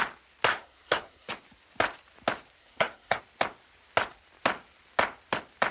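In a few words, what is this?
tools on rock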